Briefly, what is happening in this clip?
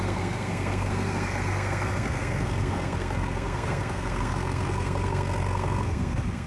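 JCB 3DX backhoe loader's diesel engine running as the machine works in mud.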